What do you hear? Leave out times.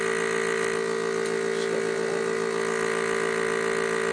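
FoodSaver vacuum sealer's pump running with a steady hum as it sucks the air out of a bag.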